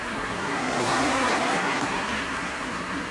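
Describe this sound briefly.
Suzuki GSX250SS Katana's 250 cc inline-four running through an aftermarket Moriwaki exhaust, with a steady low drone.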